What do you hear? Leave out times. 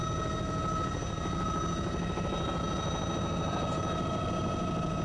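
Helicopter rotor and engine running steadily, heard from inside the cabin: a low rapid rotor beat with a steady high whine over it.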